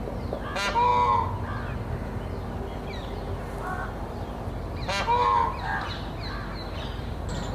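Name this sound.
peafowl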